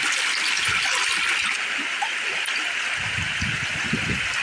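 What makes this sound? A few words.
stream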